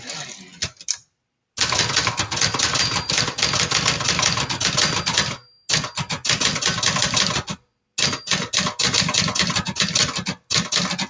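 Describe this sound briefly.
Brother Charger 11 manual portable typewriter typed on at speed.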